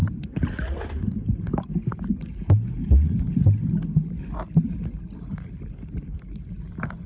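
Muffled underwater sound from a submerged camera: a low churning rumble of moving water with irregular dull thuds and small clicks as swimmers kick and paddle close by.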